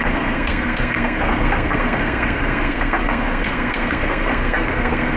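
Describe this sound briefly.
Metal shaper running, its tool taking a heavy cut across a torch-cut steel edge.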